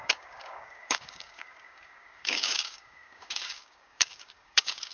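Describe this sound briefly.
Heavy New Rock boots stamping on broken plastic toy pieces.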